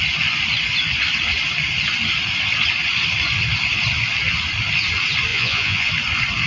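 Lake ambience: small waves lapping, heard as a steady wash of water noise with a fluttering low rumble underneath.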